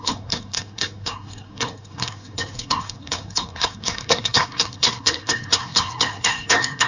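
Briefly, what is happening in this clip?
Wire hand whisk beating eggs and flour in a glass bowl.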